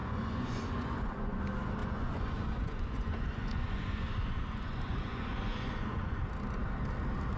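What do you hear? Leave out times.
Riding noise from an early-1970s Peugeot UJ-10 ten-speed bicycle under way: a steady rush and low rumble of wind on the bike-mounted camera's microphone over the sound of the tyres rolling.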